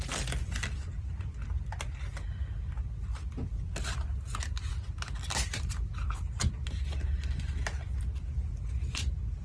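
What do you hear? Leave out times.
Tarot cards being handled: irregular light clicks and snaps of the cards.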